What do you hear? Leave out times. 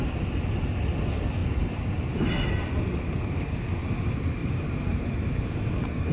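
Alishan Forest Railway narrow-gauge train running, heard from inside a passenger carriage: a steady rumble of wheels on rails and the moving car.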